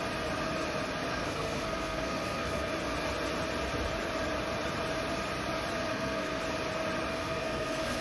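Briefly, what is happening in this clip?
YC-2018DZ automatic hot-air duct welding machine running while it welds a PVC ventilation duct: a steady blower hiss with a constant whine.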